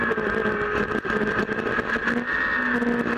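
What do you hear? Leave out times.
Peugeot 208 R2 rally car's four-cylinder engine, heard from inside the cabin, run hard at high revs: held near the top of the rev range, stepping through gear changes and dipping and picking up again when lifting for corners. Gravel rattles and pings against the underbody throughout.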